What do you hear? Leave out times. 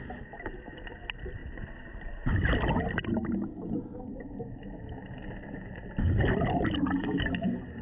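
Scuba diver breathing through a regulator underwater.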